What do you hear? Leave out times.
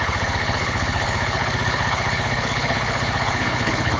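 Motorcycle engine running at low revs and idling.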